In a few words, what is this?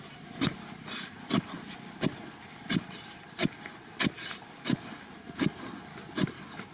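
digging bar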